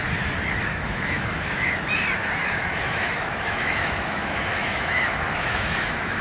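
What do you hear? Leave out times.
Wetland bird chorus: many birds calling at once in a dense, unbroken stream of short overlapping calls.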